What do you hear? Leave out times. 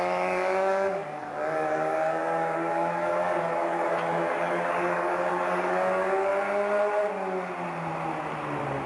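Small-capacity 250 cc four-cylinder motorcycle engine fitted in a handmade mini bike, running steadily at a fast idle.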